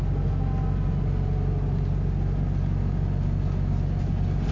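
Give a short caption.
Steady low drone of a New Bus for London's hybrid drivetrain heard from inside the passenger saloon.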